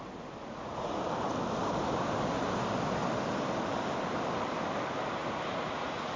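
Ocean surf breaking and washing up the beach. The rush of a wave swells about a second in, then slowly eases.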